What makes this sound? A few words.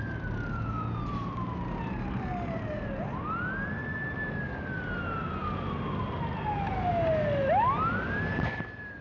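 siren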